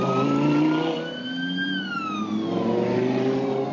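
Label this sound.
siren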